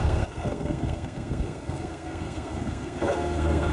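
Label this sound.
road roller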